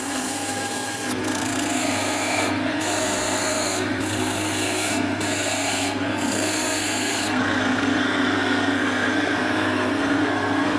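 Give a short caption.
Small benchtop wood lathe running with a steady hum while the spinning beech chisel handle is sanded and worked with hand tools, a dry rubbing and scraping on the wood.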